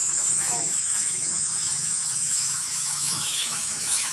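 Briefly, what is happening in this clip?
Steady high-pitched insect chorus.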